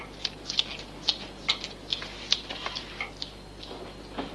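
Footsteps on a hard floor, walking away: a string of light, sharp clicks, about three a second, thinning out after about three and a half seconds.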